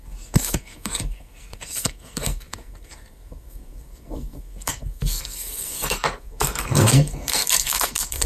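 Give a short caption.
Baseball cards being flipped through one at a time, with soft short clicks and slides.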